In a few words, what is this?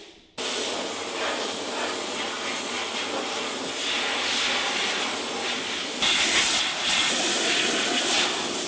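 air blow gun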